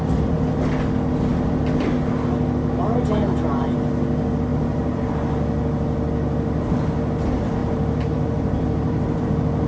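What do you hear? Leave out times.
Interior sound of an Alexander Dennis Enviro400 double-decker bus: the diesel engine idles low at a stop.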